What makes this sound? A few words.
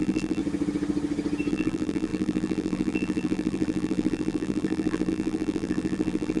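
engine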